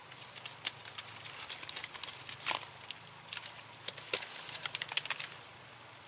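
Light, irregular clicks and crackles of dry twigs and leaf litter being disturbed as a hand works a fishing rod and line over a hole in the mud. The crackling stops about five and a half seconds in.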